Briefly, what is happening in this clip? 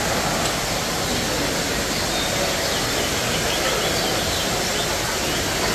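Fountain water splashing in a steady, even rush, with a murmur of voices underneath.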